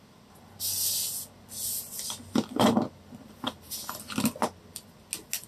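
Pens and small desk items being handled: two short rustling swishes, then a string of clicks and clacks as pens are set down and picked from a pen cup, loudest about two and a half seconds in.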